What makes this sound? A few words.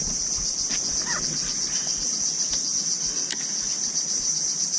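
insects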